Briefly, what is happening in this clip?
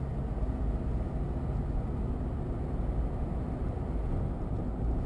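Car engine and tyre noise heard from inside the cabin while driving on paved road; the engine's hum rises and falls as the speed changes.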